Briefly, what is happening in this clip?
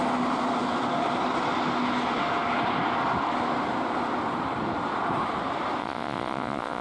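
Boeing 777's twin jet engines running at taxi power as the airliner rolls past: a steady rush with a thin humming whine.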